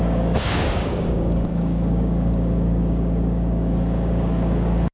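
A mine going off beside a remote-controlled demining vehicle about half a second in: one sharp blast whose hiss dies away within half a second, over the vehicle's loud, steady engine drone. The sound cuts off suddenly near the end.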